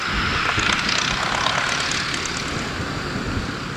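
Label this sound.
aircraft engine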